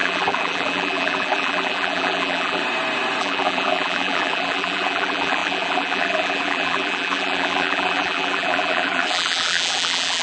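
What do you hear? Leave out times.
Water-cooled stone cutting machine with its circular blade driven by an electric motor.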